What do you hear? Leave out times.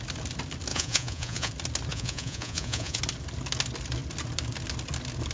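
Burning lump charcoal crackling: many small, sharp, irregular pops and ticks, over a faint steady low hum.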